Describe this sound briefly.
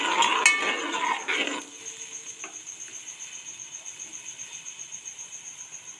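Steel ladle stirring and scraping a yogurt-and-masala mixture frying in oil in a steel pot.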